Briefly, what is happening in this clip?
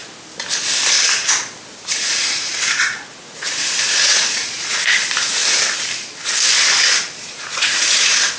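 Detangling brush pulled repeatedly down through a section of wet, conditioner-coated natural hair.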